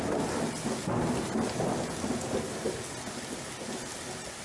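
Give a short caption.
Thunderstorm: several rolls of thunder over steady rain.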